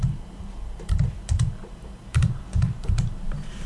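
Typing on a computer keyboard: about eight separate key presses at an uneven pace, each a short click with a soft low thud.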